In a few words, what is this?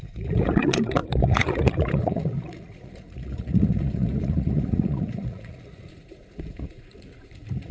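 scuba bubbles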